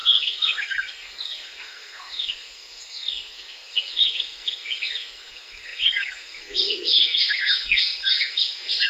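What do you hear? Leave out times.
Several songbirds chirping and singing in overlapping phrases, faint and close-packed.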